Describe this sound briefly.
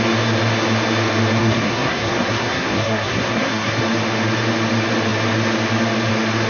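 Yarn-processing machinery running on a textile mill floor: a steady low hum under a constant hiss, unchanging throughout.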